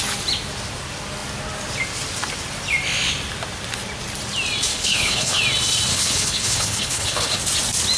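Short high chirping calls, three falling chirps in quick succession about four and a half seconds in, over light rustling and clicking of dry leaf litter and a steady outdoor background.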